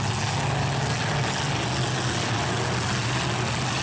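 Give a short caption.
Several full-size demolition derby cars' engines revving hard at once, their pitch rising and falling as the cars push, spin their tyres in the dirt and ram each other.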